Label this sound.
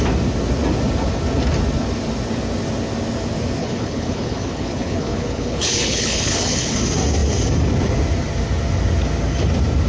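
train air hiss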